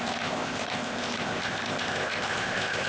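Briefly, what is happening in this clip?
Horse-drawn tramcars approaching: hooves clopping on the road and tram wheels rumbling along the rails over steady road-traffic noise.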